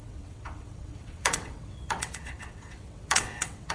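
About six sharp metallic clicks from a red-handled hand tool being worked on the mower's starter wiring, the loudest a little over three seconds in.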